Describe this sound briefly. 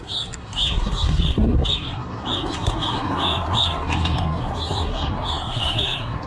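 Finches chirping over and over in short high notes.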